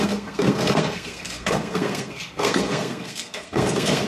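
Handfuls of small die-cast metal toy cars (Hot Wheels and Tomica) clinking and clattering against each other as they are scooped together on a table and handled into plastic storage boxes, with sharper clatters coming irregularly.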